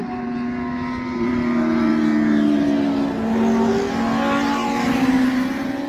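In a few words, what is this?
race car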